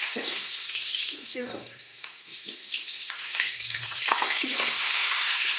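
Hot oil in a kadhai sizzling loudly as wet food goes into it: a steady, bright hiss with a few short knocks and scrapes through it.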